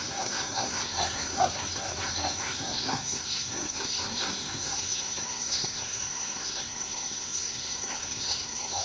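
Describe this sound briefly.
Steady, high-pitched insect drone that runs on without a break.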